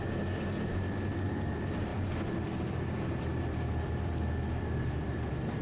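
Cummins ISC inline-six diesel of a 2002 Blue Bird 40-foot transit bus running while the bus drives, heard from inside the passenger cabin: a loud, steady low drone with a thin, constant whine above it.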